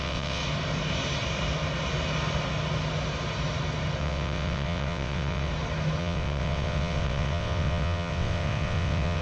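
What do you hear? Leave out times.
Airliner engine noise, continuous and fairly loud, strongest in the low range.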